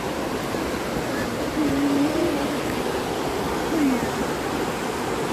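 Creek rapids rushing steadily over rocks. A short wavering tone sounds about one and a half seconds in, and a brief falling one a couple of seconds later.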